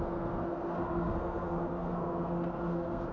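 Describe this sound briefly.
Steady rush of wind and road noise from a bicycle riding on asphalt.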